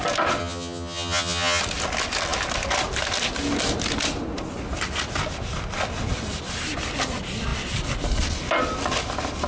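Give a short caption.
A clear plastic film being peeled off a printed sign sheet while gloved hands smooth and press the sheet flat onto the board: irregular crinkling, rustling and rubbing.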